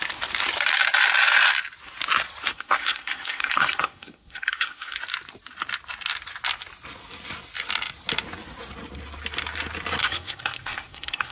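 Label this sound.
cat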